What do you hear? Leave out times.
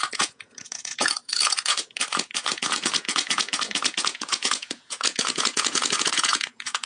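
Long fingernails rapidly tapping and scratching on a small metal lipstick case.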